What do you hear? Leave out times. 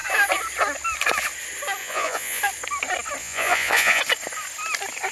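A flock of young chickens peeping, many short calls that bend up and down in pitch, overlapping one another. Dry corn husks crackle now and then as ears of corn are shucked.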